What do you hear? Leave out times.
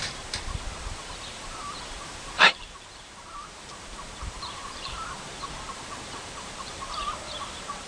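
Outdoor rural ambience.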